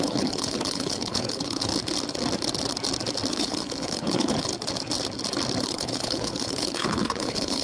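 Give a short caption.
Cyclo-cross bike rattling and jolting over a rough dirt course, heard from on board the bike, with a steady hiss.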